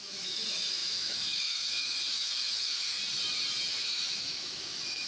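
Steady high hiss of running machinery, with faint whining tones.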